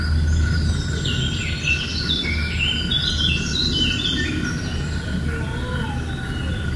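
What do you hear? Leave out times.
A songbird singing.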